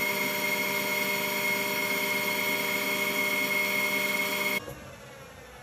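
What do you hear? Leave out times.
Metal lathe running at 635 rpm, taking a roughing cut on an aluminium bar with a high-speed steel tool: a steady, high gear whine.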